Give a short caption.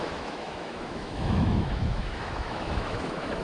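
Small surf washing up on a sandy beach, with wind buffeting the microphone in uneven low gusts.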